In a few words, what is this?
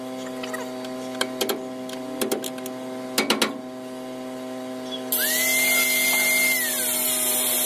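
angle grinder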